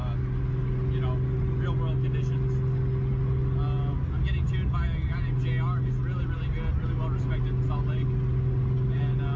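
Steady in-cabin drone of a car cruising at freeway speed: a constant low engine and road hum that holds one pitch throughout. A man talks over it.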